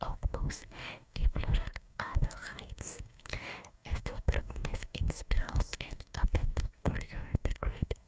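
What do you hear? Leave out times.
Whispered speech that runs on throughout, broken by many small sharp clicks.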